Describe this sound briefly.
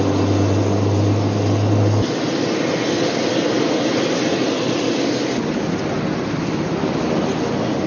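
UH-60 Black Hawk helicopters running on the ground, twin turbine engines whining and rotors turning, a steady drone.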